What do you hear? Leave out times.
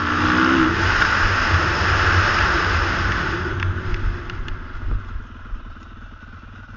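Dirt bike engine revving hard through two full-throttle runs, its pitch climbing and dropping as the gears go up, with wind rushing over the microphone.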